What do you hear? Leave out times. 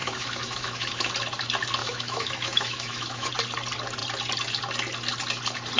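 Water running steadily over the ribbed matting of a cleanup sluice, a continuous rushing splash.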